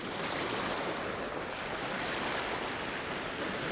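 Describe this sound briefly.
Ocean surf breaking on a sandy beach.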